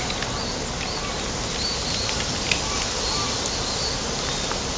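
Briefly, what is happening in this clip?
Autumn forest ambience.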